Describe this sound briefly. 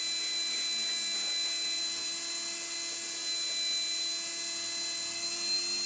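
Wet/dry shop vacuum running steadily while its hose nozzle works over a carpeted car floor mat.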